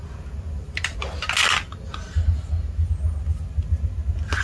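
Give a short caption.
Small tools being handled and set down on a cutting mat: a handful of light clicks and knocks.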